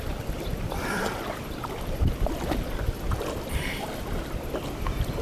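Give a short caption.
Small waves lapping and splashing against a float tube close to the microphone, with a few low bumps.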